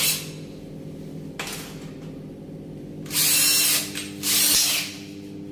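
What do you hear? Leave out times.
Bosch cordless drill boring into a wooden door at the door knob's screw hole.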